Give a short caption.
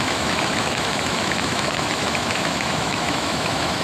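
Steady monsoon rain falling, with many scattered close raindrop ticks over the even hiss.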